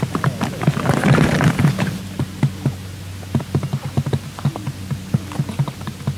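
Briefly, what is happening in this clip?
Quail pecking rapidly at grain on the trap's paper and cardboard: a dense, irregular patter of small taps.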